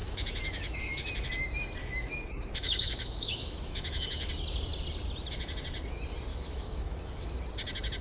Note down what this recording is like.
Les chants du printemps dans les bois de Chindrieux, mésanges et rouge-gorge, circulation de la RD991 dans le fond.